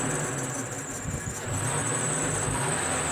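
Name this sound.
truck engine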